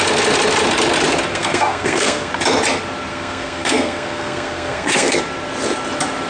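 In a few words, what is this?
sewing machine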